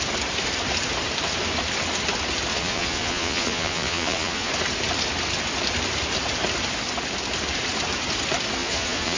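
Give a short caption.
Steady heavy rain: an even, unbroken hiss of downpour made up of countless small drop impacts.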